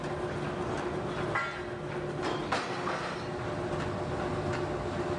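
Heavy steel rolling mill machinery running with a steady drone, with a few sharp metal clanks, about one and a half and two and three-quarter seconds in.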